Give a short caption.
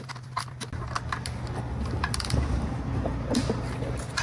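Click-type torque wrench clicking as bolts on a Subaru 5EAT automatic transmission case are tightened to 30 ft-lb: quiet, sharp, irregular clicks, some in quick clusters.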